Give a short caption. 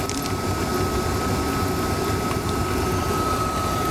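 Steady vehicle engine and road noise from a moving vehicle on a highway.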